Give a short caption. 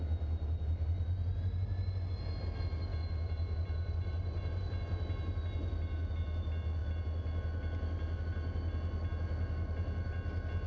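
CN diesel-electric locomotives passing slowly at close range: a deep steady engine rumble under high wavering wheel squeal.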